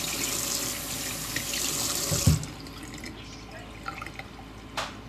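Kitchen tap running into a stainless steel sink as hands are rinsed under it, shut off nearly two and a half seconds in with a low thump. A few faint clicks follow, and one sharp click near the end.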